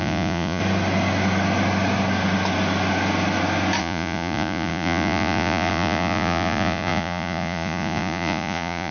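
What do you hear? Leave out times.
Kubota L1-285 tractor's diesel engine running steadily at an even speed while hauling a load of timber.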